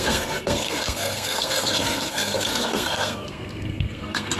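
A metal spoon stirring cherry syrup in a stainless steel saucepan, with a soft even scraping and a few light clicks against the pan. The stirring stops a little after three seconds, and the spoon clinks on the pan near the end.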